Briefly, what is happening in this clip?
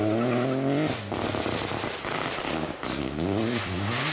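Rally cars at full speed on a special stage, their engine notes climbing and dropping sharply through gear changes. Loud tyre and road noise comes as a car passes close.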